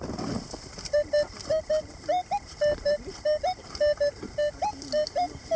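Minelab metal detector giving a run of short target beeps, about three a second, mostly on one mid pitch with some rising chirps, as the coil is swept over a signal. The pinpointer cannot find it, and the hunters take it for a deeper target. A handling knock comes at the very start.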